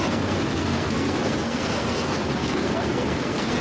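Dirt super late model race car engines running low and steady as the cars roll slowly off the pace after the checkered flag, heard faintly under a general track-noise hum.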